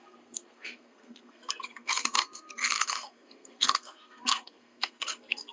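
A person chewing a crisp, crunchy snack close to the microphone: irregular crunches, sparse at first and coming in quick clusters from about two seconds in.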